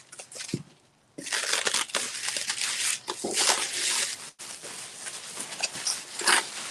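Plastic stretch wrap being pulled and torn off by hand: squeaky crinkling and tearing, a few faint crackles at first, then continuous from about one and a half seconds in, with one sharp crack near the end.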